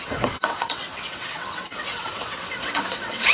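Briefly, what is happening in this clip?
Electric hand planer running across an olive wood board in three loud passes, each a high whine that starts and cuts off sharply. Before that, only faint taps of the wood and a combination square being handled.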